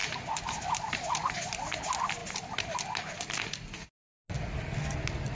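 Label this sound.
skipping rope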